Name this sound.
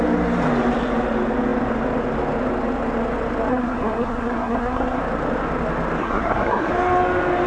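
race car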